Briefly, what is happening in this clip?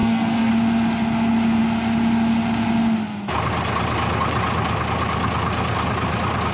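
Engine of a crawler sideboom pipelayer running with a steady hum.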